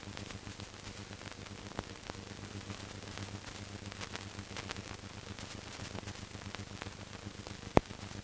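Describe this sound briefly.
Steady hiss and low mains-type hum with occasional clicks and crackle: the surface noise of an old film soundtrack.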